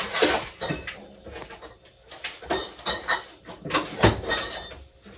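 Scattered knocks and light clatter of kitchen items being handled and set down, the loudest knock about four seconds in.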